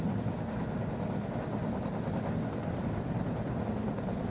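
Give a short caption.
US Coast Guard helicopter hovering overhead during a hoist rescue: steady, loud rotor and turbine noise.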